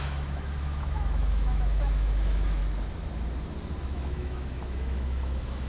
Massy, Gare RER Massy-Palaiseau, passerelle - Gare RER Massy-Palaiseau, Massy, passerelle
France, Massy, RER B
Massy, France, 10 September 2009, 18:35